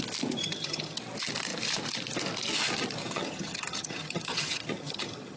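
2013 SP Authentic hockey trading cards being slid and flipped against one another in the hands, a string of crisp crinkling and clicking sounds that is busiest in the middle.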